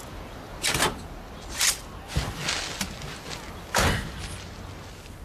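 Car door being handled: several knocks and clunks, the loudest a sharp thud about three and a half seconds in, over a low steady rumble.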